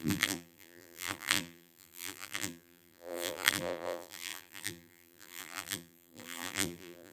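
A stack of baseball trading cards being thumbed through one at a time, each card slid off the stack with a short papery flick, at an irregular pace of roughly one to two a second. Quiet murmured words come in between.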